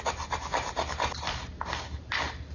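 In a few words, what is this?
paper scratching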